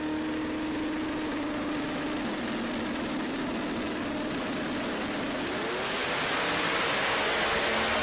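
Two drag-racing cars' engines at the starting line, holding a steady pitch while staged, then wavering and rising in pitch as the cars launch, growing louder near the end.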